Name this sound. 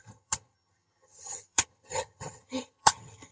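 voice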